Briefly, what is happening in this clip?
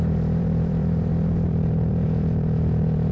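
Yamaha XSR155's single-cylinder engine running at steady cruising revs through a homemade full-system exhaust, heard from a helmet-mounted camera.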